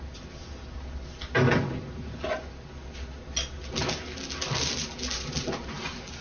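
Household handling sounds in a small kitchen: a single hard knock, like a cupboard door or a pot being set down, about a second in, then a run of small clicks and clinks of crockery or utensils being handled.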